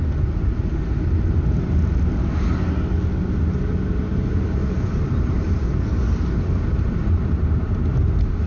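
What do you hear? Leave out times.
Road noise heard inside a moving car: a steady low rumble of engine and tyres.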